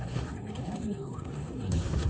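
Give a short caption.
Sea water washing and gurgling against shore rocks: a steady rushing noise.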